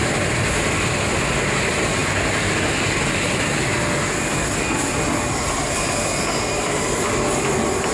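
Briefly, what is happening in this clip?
Water-bottling line running: the rotary filling and capping machine and the bottle conveyor make a steady, dense mechanical clatter.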